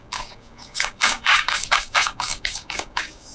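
A tarot deck being shuffled by hand: a quick, uneven run of short papery card flicks.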